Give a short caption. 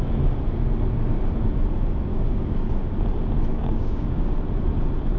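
Mercedes-Benz E 220d estate with its four-cylinder diesel, driving at a steady pace: continuous rumbling road, tyre and wind noise with a low engine drone, unchanging throughout.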